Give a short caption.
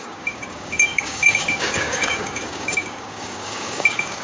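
A small metal bell tinkling on and off, the kind worn by hunting dogs.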